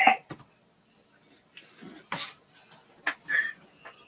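A few faint, scattered clicks of computer keys being pressed, a single sharp click now and then with pauses between.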